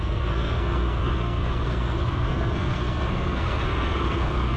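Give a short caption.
Suzuki FZ50 moped's small two-stroke single-cylinder engine running steadily under way on a dirt road, with road noise.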